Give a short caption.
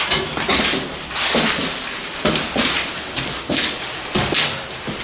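Irregular crunching, scuffing and rustling of debris underfoot.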